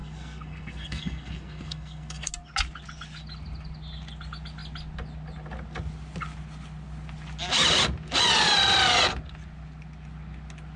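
Cordless drill running in two bursts, a short one then one about a second long, its motor pitch wavering as the trigger is worked, with light handling clicks before it.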